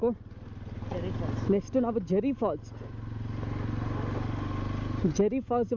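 Motorcycle engine running steadily at low road speed, with a noise that swells between about three and five seconds in.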